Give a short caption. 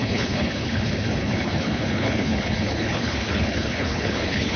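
Freight train of tank cars and covered hopper cars rolling past at close range: steel wheels running steadily on the rails with clatter over the rail joints.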